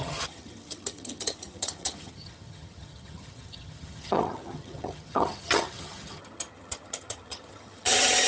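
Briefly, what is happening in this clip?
Small wooden pieces clicking and tapping on a workbench.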